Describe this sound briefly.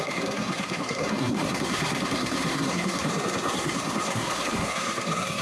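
Small boat's engine idling with a steady, evenly pulsing sound.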